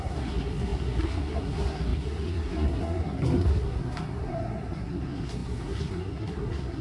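Hankyu train's double sliding doors closing, shutting with a heavy thump about three and a half seconds in, over a steady low rumble.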